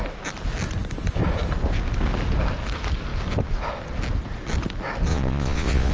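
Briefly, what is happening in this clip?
Wind buffeting the action camera's microphone as skis swish and thud through deep powder snow.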